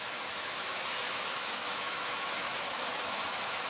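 A steady, loud rushing hiss.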